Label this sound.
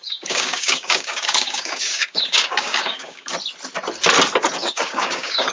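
dashboard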